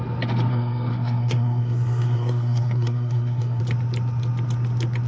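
Scattered light clicks and scrapes of a screwdriver loosening the terminal screws on an HVAC contactor, over a steady low hum in the background.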